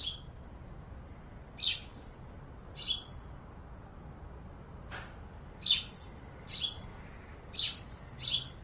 Falmouth, Cornwall, UK - Birds in my garden
Gulls young and old in my back garden, slightly processed
Zoom H6n XY mic
12 January 2014, ~15:00